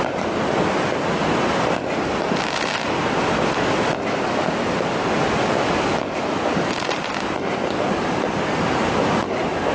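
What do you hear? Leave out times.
Fireworks going off.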